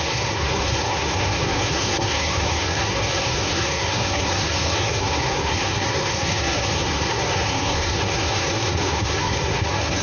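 Food frying in oil in a pan: a steady sizzling hiss with fine crackles.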